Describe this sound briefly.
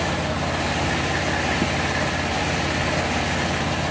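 Steady hum of an air compressor's motor running, with the hiss of a gravity-feed spray gun spraying a first coat onto a helmet.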